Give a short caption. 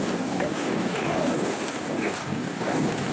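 Several voices shouting to a rowing crew as it passes, short calls overlapping one another, over a steady rushing noise.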